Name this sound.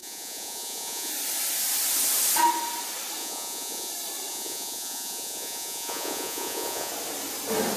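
steam locomotive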